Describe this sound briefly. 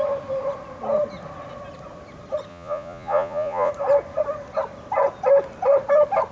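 Dogs giving tongue on the trail of a hare.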